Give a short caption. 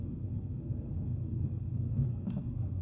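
Fingertip taps on a touchscreen thermostat: a handful of light, sharp clicks.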